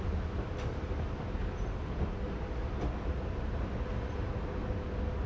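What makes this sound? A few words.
escalator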